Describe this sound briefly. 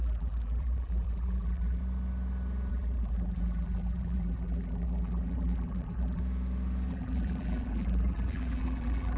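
Engine of a compact tractor-loader-backhoe running steadily close by while it clears snow.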